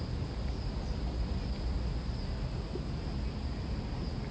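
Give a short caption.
Outdoor park ambience: insects droning steadily at a high pitch over a steady low rumble, with a few short chirps.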